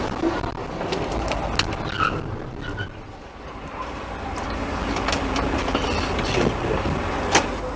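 Road and engine noise heard inside a moving car's cabin, a steady low rumble, with scattered sharp clicks, a few of them near the end.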